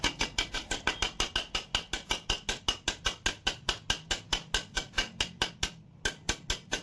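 A steel bar tapped rapidly and repeatedly against a part in a motorcycle engine crankcase, about five sharp metallic knocks a second with a short pause about five and a half seconds in, driving the part into its seat.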